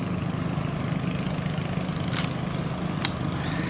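An engine running steadily with a low, even drone, with two short clicks in the second half.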